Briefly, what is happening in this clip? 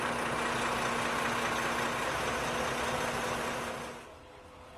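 A vehicle engine running steadily.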